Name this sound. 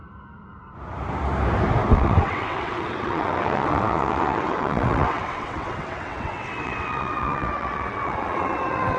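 siren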